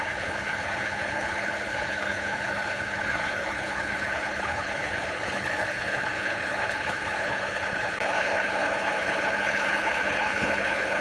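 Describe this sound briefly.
Commercial countertop blenders running steadily, blending a green drink in their jugs.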